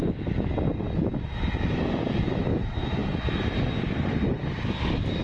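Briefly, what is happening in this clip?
Airbus A300 freighter's twin jet engines running at taxi power: a steady high whine over a low, uneven rumble as the jet taxis.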